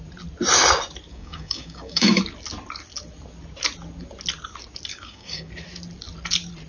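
A person chewing a mouthful of spicy instant noodles, with soft scattered clicks of the mouth. Two louder short hissing sounds come about one second and two seconds in.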